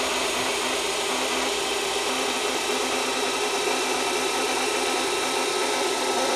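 Altiprime 12-volt electric hydraulic jack's motor-driven pump running steadily while lowering the car, an even hum.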